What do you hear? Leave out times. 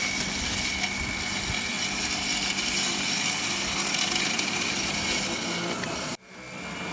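High, steady whine of a radio-controlled scale MB trac's motors and front mower running as it cuts tall grass. For the first stretch it is fainter under irregular low rumbles of wind on the microphone.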